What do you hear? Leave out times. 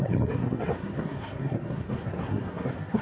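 Passenger train running, heard from inside the carriage with the view open to the outside: a steady rumble with the wheels knocking and clattering over the track.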